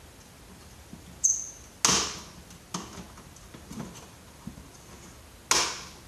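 Tools and monitor parts clacking and clicking as a CRT computer monitor is taken apart. There are two sharp, loud knocks with a short ring, one about one and a half seconds in and one near the end, and lighter clicks between them. Just before the first knock comes a brief high squeak.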